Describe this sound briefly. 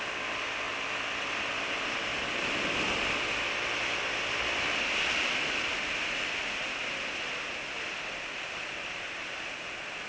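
Yamaha scooter riding at speed: a steady rush of wind over the microphone with the engine's hum underneath.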